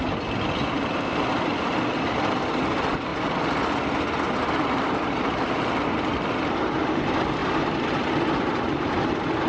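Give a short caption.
Roller coaster train on an RMC hybrid coaster (red steel track on a steel lattice structure) running along its track with a steady, loud rumbling roar.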